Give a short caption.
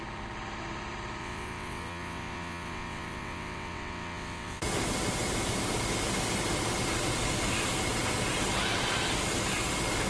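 Machinery running steadily with a hum of several held tones.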